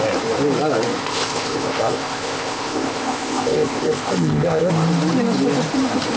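Insects chirring: a steady, fast, high-pitched pulsing trill, dipping briefly near the middle, over a faint low murmur.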